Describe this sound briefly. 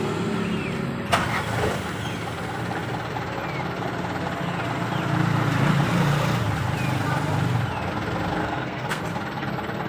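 A steady low engine hum, as of a motor vehicle idling.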